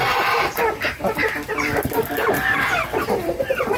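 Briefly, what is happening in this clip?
A flock of chickens clucking, with many short calls overlapping.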